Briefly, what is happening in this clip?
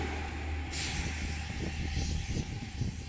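ÖBB diesel railcar passing over a level crossing.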